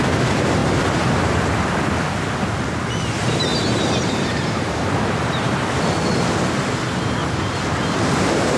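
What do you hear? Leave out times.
Ocean surf breaking on a rocky shore.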